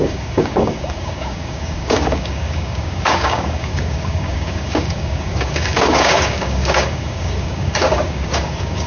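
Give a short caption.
Hollow knocks and clatters of bamboo poles and cut bamboo pieces being set down and stacked on one another, coming irregularly with a few louder knocks among softer ones.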